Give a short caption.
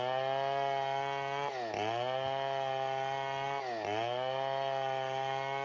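Chainsaw at full throttle ripping a mahogany log lengthwise along the grain.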